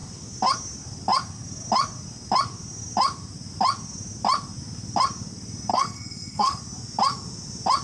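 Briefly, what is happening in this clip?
White-breasted waterhen giving its monotonous call.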